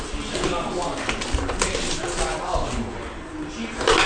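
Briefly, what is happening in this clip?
Indistinct talking with cardboard handling noises from a trading-card blaster box.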